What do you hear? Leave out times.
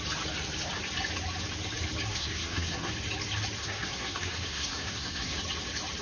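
Water running in a 1.5-inch aquaponics U-siphon as the grow bed's siphon reservoir fills toward the point of initiation, with water starting to come out of the pipe. A steady, even hush of water with a low hum underneath.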